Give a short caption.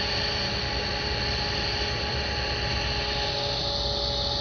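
Steady hiss of a TIG welding arc on carbon steel pipe.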